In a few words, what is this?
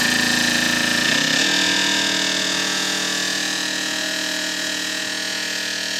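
concrete mixer engine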